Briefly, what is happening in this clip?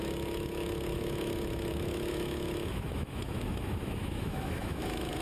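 Rental go-kart engine running hard under throttle, heard on board over a steady rushing noise.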